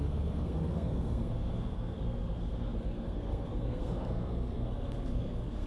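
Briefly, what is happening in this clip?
Volvo B7TL bus's diesel engine running steadily under way, heard from inside the passenger saloon, with a deep, continuous drone.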